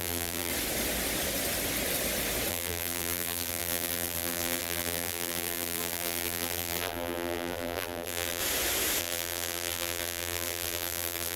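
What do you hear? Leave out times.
Derecho storm wind with heavy driving rain, a steady loud rush, with gusts buffeting the microphone in low rumbles.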